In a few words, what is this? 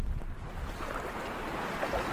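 lake waves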